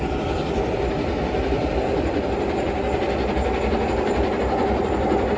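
Train hauled by the LMS Jubilee class 4-6-0 steam locomotive 45690 Leander running on along the track away from the platform, a steady rumble of wheels on rails.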